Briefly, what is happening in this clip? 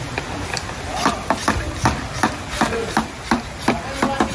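Hand pump of a plastic pressure sprayer being worked to build pressure in a homemade fogger.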